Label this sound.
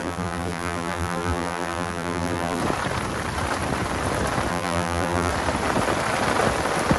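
rain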